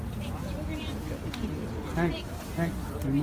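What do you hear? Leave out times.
Several people talking among themselves close by, over a steady low rumble.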